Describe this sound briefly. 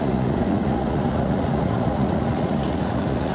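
Pair of Class 37 diesel locomotives, English Electric V12 engines working on full power, passing close with their heavy engine note and wheel noise.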